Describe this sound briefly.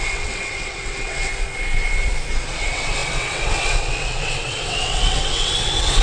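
Airbus A320-232's IAE V2500 turbofans running with a steady whine at low power.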